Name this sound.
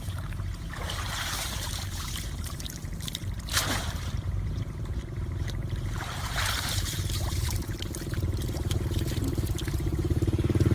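water splashing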